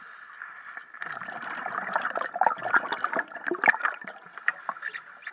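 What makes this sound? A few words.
scuba bubbles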